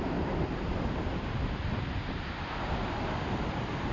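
Steady roar of the Iguazu Falls waterfalls and the rapids beneath the walkway, heavy falling water close by, with wind rumbling on the microphone.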